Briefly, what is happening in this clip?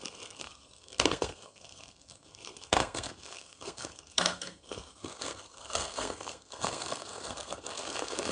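Plastic courier mailer bag being crumpled and torn open by hand, crinkling throughout.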